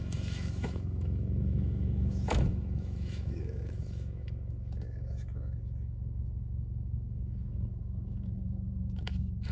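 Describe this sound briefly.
Car engine idling steadily, heard from inside the cabin as a low hum.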